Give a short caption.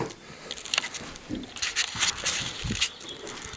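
Footsteps crunching and clicking on a debris-strewn floor, in irregular bursts.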